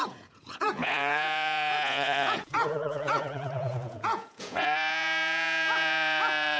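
Sheep bleating: two long, wavering bleats, about a second and a half and two seconds long, with short higher calls in between.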